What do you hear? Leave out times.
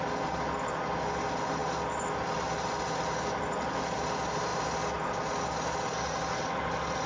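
Milling machine spindle running steadily while drilling out the rest of the holes in an aluminium part.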